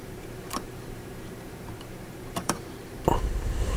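A few light, sharp clicks of pliers gripping and working loose the broken remains of a small trimmer potentiometer on a circuit board, with a low handling rumble and a cluster of clicks about three seconds in.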